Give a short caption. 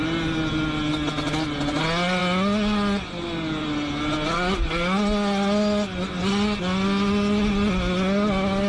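Dirt bike engine running under way.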